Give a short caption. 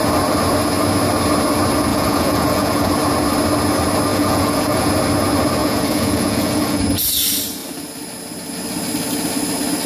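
Valve-guide machine spindle spotfacing the valve-guide tops on a Pontiac cylinder head.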